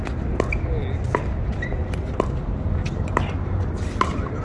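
Pickleball rally: paddles striking the hard plastic ball, five sharp hits about a second apart, the last one the loudest.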